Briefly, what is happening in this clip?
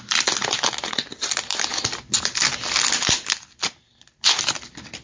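Foil wrapper of a Pokémon card booster pack crinkling and tearing as it is torn open by hand.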